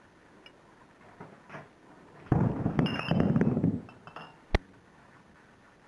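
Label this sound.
glass bottles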